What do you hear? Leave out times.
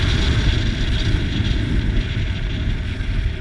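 Wind rushing over the microphone together with the engine and road noise of a SYM GTS 250 scooter riding at road speed.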